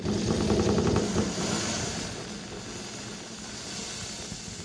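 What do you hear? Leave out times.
Sweet potatoes sizzling and crackling in a dry stone pot over low heat, cooked without water. A steady faint hiss with two louder spells of hiss and a few sharp clicks.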